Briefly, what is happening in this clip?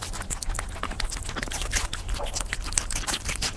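A small pet chewing watermelon close to the microphone: a dense run of quick, wet crunching clicks.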